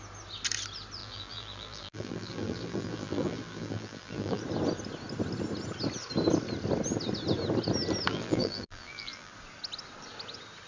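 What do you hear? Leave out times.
Wild birds calling outdoors.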